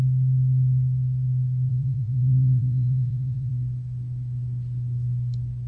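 A steady low-pitched hum-like tone with a faint overtone, slowly fading.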